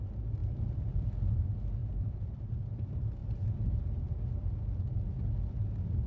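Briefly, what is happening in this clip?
Steady low rumble of a Mazda 3 driving, engine and tyre noise on a wet road heard from inside the car.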